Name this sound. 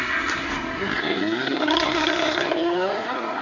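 car engine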